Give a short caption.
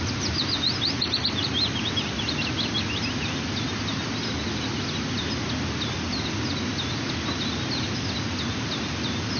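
A small songbird singing.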